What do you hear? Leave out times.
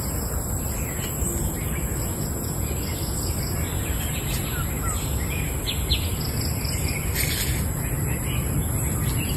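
Wild birds chirping and calling over a steady high-pitched insect drone and low outdoor background noise.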